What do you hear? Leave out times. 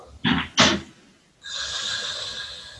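A woman breathing hard and deep into palms pressed over her nose and mouth, in a powerful full-inhale, full-exhale breathing exercise.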